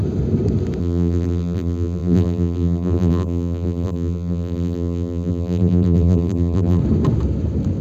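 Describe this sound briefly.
Small car driving over a rough, bumpy dirt track, heard from inside the cabin: a steady low rumble of engine and tyres with scattered knocks and rattles from the bumps.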